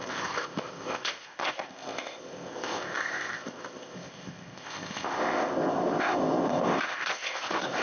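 Skateboard wheels rolling on asphalt, with sharp clacks of the board: two about a second in and two more near the end. The rolling grows louder for a couple of seconds before the last clacks.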